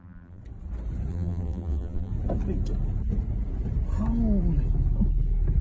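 Steady low rumble of a vehicle driving off-road, heard from inside the cab, starting about a second in, with a voice exclaiming over it.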